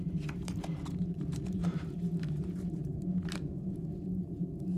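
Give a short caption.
Low, steady drone.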